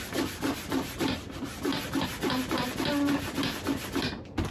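Small plastic hand pump on a vacuum storage bag's valve, its plunger worked quickly up and down to draw the air out of the bag: about four short rubbing strokes a second, each with a brief squeak, stopping about four seconds in.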